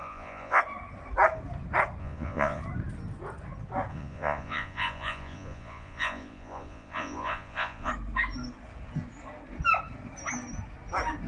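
Dogs barking in a quick, irregular string of sharp barks, two or three a second.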